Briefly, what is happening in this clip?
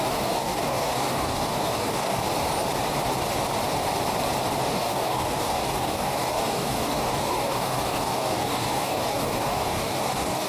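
A mountain stream rushing steadily over boulders and a small cascade, an even roar of water.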